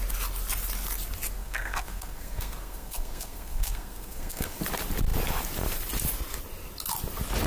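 Rubbing, crackling and clicking right against the microphone as the recording device is handled, louder and denser in the second half.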